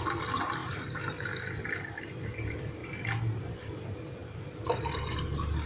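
Water poured from a jug into a drinking glass, splashing as it fills, for about two and a half seconds; after a short lull a second pour into another glass starts about four and a half seconds in.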